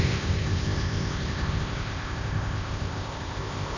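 A motor vehicle's engine idling close by, a steady low hum that eases somewhat about halfway through.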